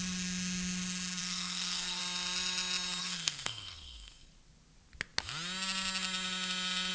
Sound effects > Other mechanisms, engines, machines
milk frother spinning
A milk frother being spun. I used this for robot actuators, rotors, as well as a boombox turning on.
electric, mechanical, milkfrother, motor, spin, spinning, vibration, whir, whirring